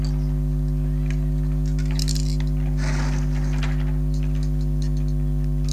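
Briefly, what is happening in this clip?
A steady low hum made of several pitched tones runs throughout. Over it come a few short, faint hisses of aerosol spray paint and light clicks from the cans being handled.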